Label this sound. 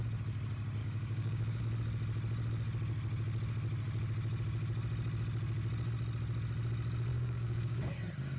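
motorcycle exhaust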